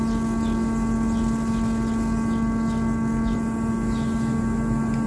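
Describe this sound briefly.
Loudspeaker under a cardboard Chladni plate, driven by a function generator with a 225 Hz sine wave: a steady hum at one pitch, with fainter higher tones above it. The plate is vibrating at a resonance that gathers the salt into a pattern.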